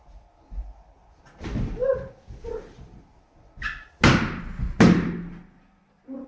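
Latex balloons squeaking and thudding as a person's weight shifts onto them, then two loud sharp pops a little under a second apart as balloons burst under the weight.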